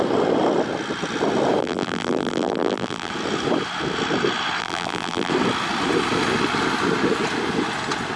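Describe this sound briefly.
Kubota M6040SU tractor's diesel engine running steadily under load as it pulls a rotary tiller through dry soil.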